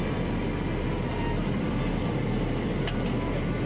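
Steady cabin noise of a de Havilland Canada DHC-6 Twin Otter in flight: the drone of its two PT6A-27 turboprop engines and airflow, with a low hum beneath. A faint click sounds about three seconds in.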